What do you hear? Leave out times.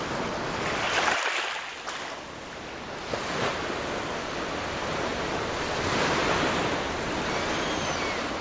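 Ocean waves washing onto a shore.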